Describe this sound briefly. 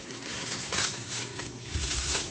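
Crinkling and rustling of packaging and a shopping tote being handled and opened, with a few soft knocks along the way.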